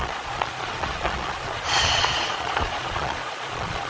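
A man's breath, one short breathy exhale through the nose about two seconds in, over low room noise with faint clicks from the phone being held close.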